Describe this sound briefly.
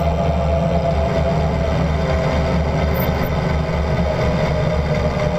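Bicycle coasting fast downhill: a steady rush of tyres on asphalt and wind, with a sustained whine from the brakes held on for the descent, its pitch drifting slowly up and down.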